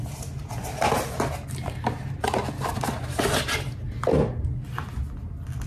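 Paperboard retail box and its inner tray being handled: scattered light rustles, taps and scrapes of cardboard, with one louder scrape about four seconds in.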